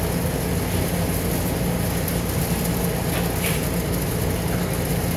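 A steady low hum over a constant hiss, with a brief faint higher sound about three seconds in.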